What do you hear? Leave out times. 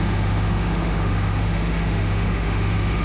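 A Swaraj 744 FE tractor's three-cylinder diesel engine runs loud and steady under load, driving a multicrop thresher through the PTO while lentil plants are fed in. The threshing drum and blower add a dense whirring rush over the engine's even beat.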